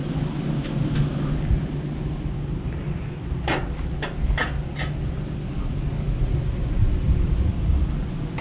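Riding noise from a Huffy Cranbrook cruiser bicycle: a steady rumble of tyres and wind on the microphone, with a few short squeaks from the sprung saddle's seat springs, four of them close together about three and a half to four and a half seconds in.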